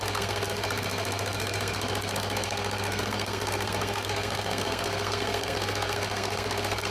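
Film projector running: a faint, rapid, steady mechanical clatter over a low hum.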